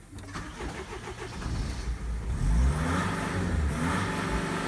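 Mercedes Vito W638's 2.2 CDI four-cylinder common-rail diesel (OM611) started: the starter cranks briefly about half a second in, then the engine catches about one and a half seconds in, its revs climb and then hold steady at a fast run.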